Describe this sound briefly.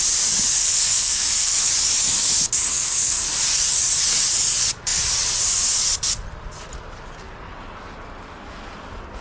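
Airless paint sprayer gun spraying paint onto a building wall, a loud high hiss that starts and stops with the trigger.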